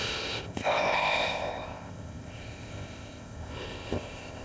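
A man sniffing in deeply through his nose to smell a drink held under it. There is one strong, drawn-out sniff about a second in and a fainter one near the end.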